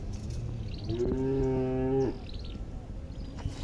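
Cattle mooing: a single steady, low moo lasting about a second, starting about a second in.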